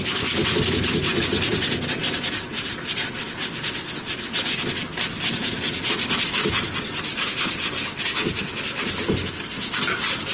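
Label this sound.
paintbrush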